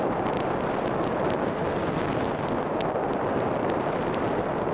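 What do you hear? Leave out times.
Loud, steady rush of airflow over the microphone of a camera mounted on a hang glider in flight, with rapid flickering buffeting.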